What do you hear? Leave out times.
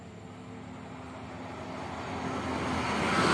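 Road vehicles passing.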